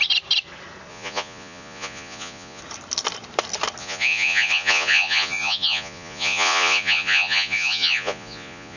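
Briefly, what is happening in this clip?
Battery-powered toy singing bird in a cage, playing repeated bursts of chirping and trilling birdsong with short pauses between them.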